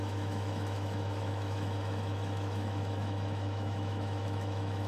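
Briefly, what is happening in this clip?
Stainless steel electric meat grinder running steadily with a constant low motor hum while beef trimmings are fed through it and ground into mince.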